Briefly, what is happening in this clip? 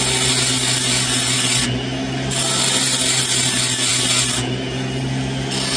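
Rotary carving tool with a cylindrical diamond burr grinding wet fire agate: a steady motor hum under a high, gritty grinding hiss.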